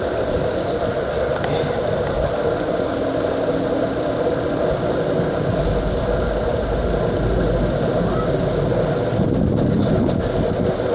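A steady engine-like hum, with louder bursts of low rumbling about nine and a half seconds in.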